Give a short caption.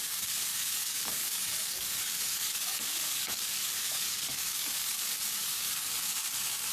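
Chicken and cabbage sizzling steadily in a frying pan, stirred with a wooden spatula that scrapes and knocks against the pan now and then.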